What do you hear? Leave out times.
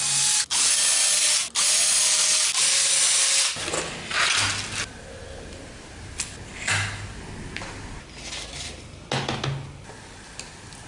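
Utility knife cutting and scraping leather for a knife sheath on a plastic cutting board, with scattered clicks and knocks from handling.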